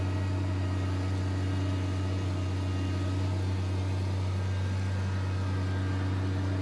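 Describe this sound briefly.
John Deere tractor's diesel engine running steadily under load, a constant low drone as it pulls a mounted reversible plough through wet soil.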